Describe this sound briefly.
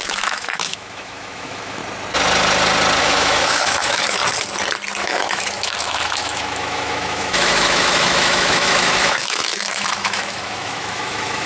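A car's tyre rolling slowly over plastic toy trucks and other objects and crushing them, with sharp cracks and crunches over the steady running of the car's engine. Several short clips follow one another, so the engine sound jumps in level at each cut.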